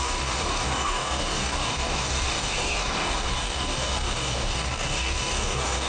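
WLtoys V912 four-channel RC helicopter in low flight: steady whine of its electric motors with the rush of the spinning rotor blades, holding an even level throughout.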